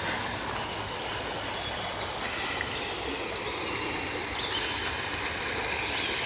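Shallow creek water flowing steadily, a soft even rushing.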